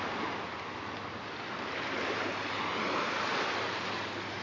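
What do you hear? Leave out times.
Small Mediterranean waves washing onto a sandy beach.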